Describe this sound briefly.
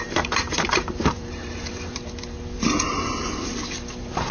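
Small metal carburetor parts of a Carter WA-1 clicking and clinking as they are handled during disassembly.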